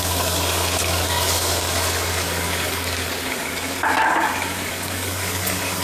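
Boiled potato pieces tumbling into a steel kadhai of chutney masala frying in ghee, over a steady low sizzle, with a louder clatter against the pan about four seconds in.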